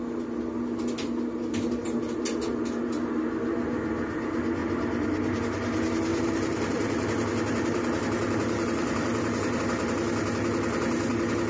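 Mabe stacked washer-dryer's washer in its spin cycle: a steady mechanical hum that grows slightly louder, with a few light clicks in the first three seconds. The noise comes from its drum bearings, which have lost their grease to water getting into them; the technician suspects worn suspension as well.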